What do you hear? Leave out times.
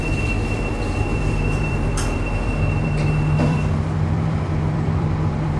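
Express Lift Co. passenger lift car running with its doors shut: a steady low hum.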